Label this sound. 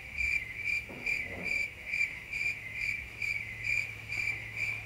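cricket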